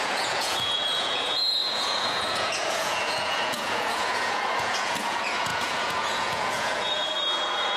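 Busy multi-court gym din: balls thudding on the hardwood floor from several courts, voices in the hall, and a few brief high-pitched squeaks or whistle tones. The sound echoes in the large hall.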